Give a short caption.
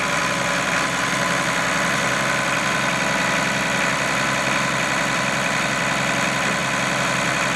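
Allis-Chalmers 185 farm tractor's diesel engine running steadily as the tractor is driven slowly.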